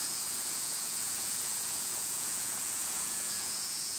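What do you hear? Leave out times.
Summer cicadas singing in a steady, high-pitched chorus.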